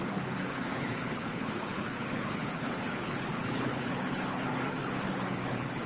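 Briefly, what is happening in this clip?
Beagle Pup 150's four-cylinder Lycoming engine and propeller heard from inside the cabin in flight, running steadily, its pitch drifting a little up and down.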